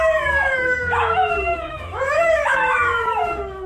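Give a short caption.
A man and two dogs, a yellow Labrador and a brown poodle, howling together. Long howls, each sliding down in pitch, come one after another and overlap.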